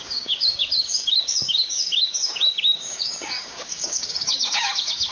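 Bird chirping: a run of short, falling whistled calls about twice a second, then a quick trill of rapid notes. A knock or thump comes near the end.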